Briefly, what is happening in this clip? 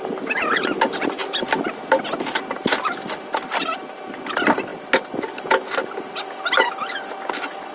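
Cant hooks clicking and knocking against a cypress log and the steel sawmill bed at irregular intervals, with short squeaks, as the log is set up to be turned.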